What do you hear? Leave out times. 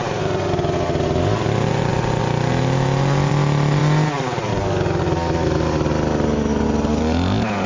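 Small chainsaw cutting into a hickory handle blank, revved up and let back down over and over as it makes a row of cuts.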